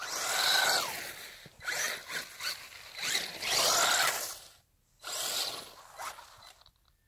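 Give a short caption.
Battery-powered RC buggy's electric motor and drivetrain whirring in short throttle bursts, its knobby tyres spinning and spraying snow on an icy road.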